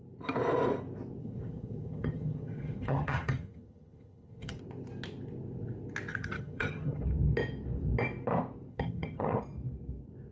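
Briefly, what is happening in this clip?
A glass, a metal spoon and ceramic bowls and plates clinking and knocking as batter is made, including an egg cracked over a bowl of flour.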